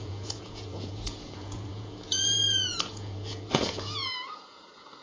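Kitten meowing: one high mew that rises and falls, about two seconds in, then a short falling mew near the four-second mark. A low steady hum runs under them and stops after the second mew.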